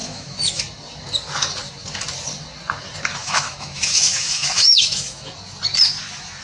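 High-pitched squeaks and short squeals from a baby macaque, repeated at intervals. The loudest is a squeal falling in pitch about four and a half seconds in, followed by another sharp squeak a second later.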